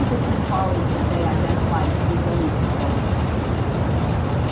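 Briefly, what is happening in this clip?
Crickets chirring in a steady chorus, a constant high-pitched shrill tone with no break.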